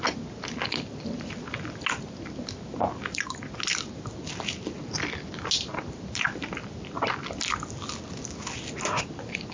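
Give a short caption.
Close-miked biting and chewing of a chocolate cream puff with a crisp, crumbly crust: irregular sharp crunches and crackles, with softer chewing in between.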